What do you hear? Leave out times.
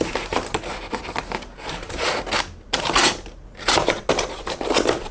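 Cardboard laptop box and its cardboard insert being handled by hand.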